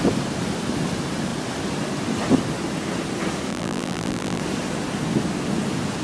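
Steady rushing of a tall waterfall plunging into its pool, heard close to the falls in the spray.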